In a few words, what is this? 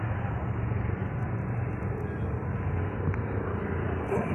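scooter engine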